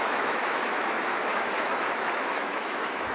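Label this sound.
applause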